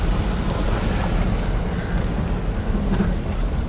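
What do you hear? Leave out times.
Cabin noise of a Mercedes-Benz saloon driving along an unpaved country track: a steady low rumble of engine and tyres.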